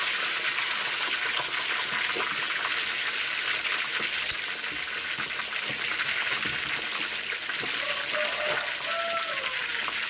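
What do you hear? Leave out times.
Marinated duck pieces deep-frying in a wok of hot oil: loud, steady sizzling as the oil bubbles up hard around the freshly added meat.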